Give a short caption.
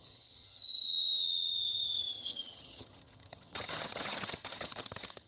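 Category 1 ground firework (a Knetterking) going off.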